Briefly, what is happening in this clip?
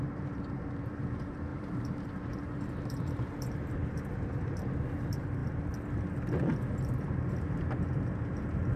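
Steady car engine and road noise heard from inside the moving car's cabin, a low even drone.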